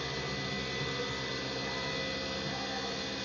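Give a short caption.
Small wood lathe running steadily with a high whine as a turning tool cuts a resin pen blank, peeling off long stringy shavings.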